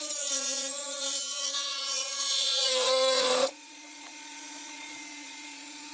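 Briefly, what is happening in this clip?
Dremel rotary tool on a flexible shaft with a cutting disc, running at a steady high whine and cutting into the corners of a Lexan (polycarbonate) part.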